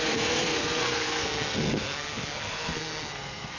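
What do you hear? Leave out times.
Mariner waterproof quadcopter, a DJI Phantom-based drone, hovering and flying in strong wind.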